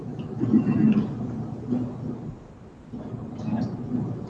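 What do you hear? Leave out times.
Indistinct, low-level voice sounds and room noise, with no clear words.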